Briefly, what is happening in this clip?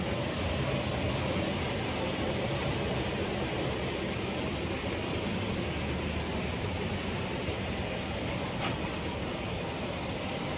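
LGB F7 G-scale model diesel train running on a garden railway.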